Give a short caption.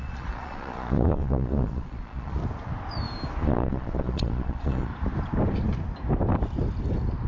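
Gusty wind rumbling on a body-worn camera's microphone, uneven and loud throughout.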